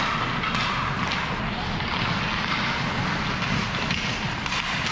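Ice hockey rink ambience during play: a steady wash of noise with the scrape of skates and a few faint knocks of sticks and puck.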